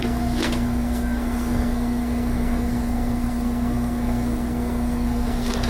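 Steady electrical hum of room tone, with a few faint clicks near the start and again near the end.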